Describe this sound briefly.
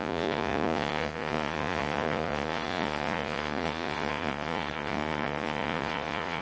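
Class 115 diesel multiple unit running along the line, heard from inside the carriage: a steady, even mix of engine and wheel-on-rail noise with a faint hum under it.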